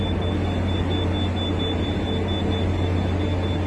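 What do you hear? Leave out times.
Steady deep machinery drone on a warship's deck at sea.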